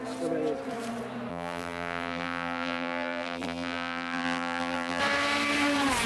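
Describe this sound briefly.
World Rally Cars' turbocharged engines revving hard as they pass at speed on a tarmac stage, the pitch climbing through each gear and dropping at each upshift or lift, with several cars in turn.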